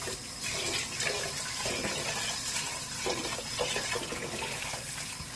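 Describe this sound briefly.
Kitchen tap running into a metal pot of rice in a stainless steel sink while a hand swishes and rubs the grains in the water, washing them.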